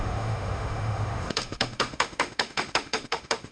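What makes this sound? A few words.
paintball pistol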